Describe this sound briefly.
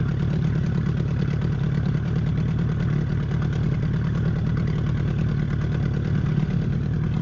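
Boat's outboard motor running steadily at slow trolling speed, a loud, even low hum.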